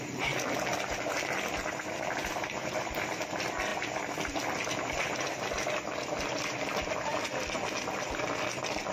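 A pot of water boiling hard around banana-leaf-wrapped tulingan fish, a steady bubbling crackle that gets louder about half a second in.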